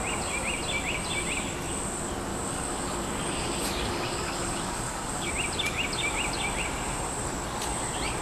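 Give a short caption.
Steady high-pitched insect drone.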